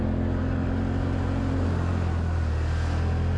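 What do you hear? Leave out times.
Can-Am 1000 ATV's V-twin engine running steadily under way, its note rising and falling several times with the throttle, over a haze of wind and trail noise.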